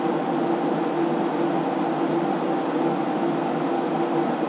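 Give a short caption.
Steady whirring hum of computer cooling fans, with a few steady tones in it: an SGI Onyx2 running flat out on a four-processor Blender render.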